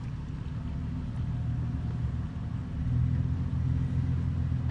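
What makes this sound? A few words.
SUV engine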